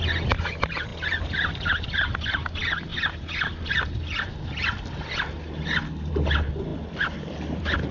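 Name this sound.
fishing reel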